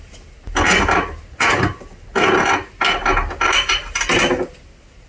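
Socket wrench with a Torx bit working the tight ignition-barrel bolts loose, six short scratchy ratcheting strokes in quick succession.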